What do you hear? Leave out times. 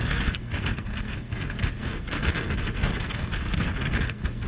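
Wind rushing over the microphone of a RIB boat under way at speed, over the drone of the boat's engine and water rushing against the hull.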